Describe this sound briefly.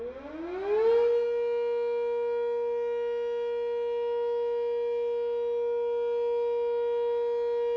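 Sentry 10V eight-port outdoor warning siren sounding.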